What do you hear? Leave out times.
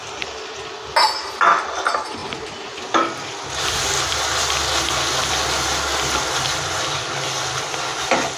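Cooking in a stainless steel pan: thick drumstick paste dropped into hot oil and masala.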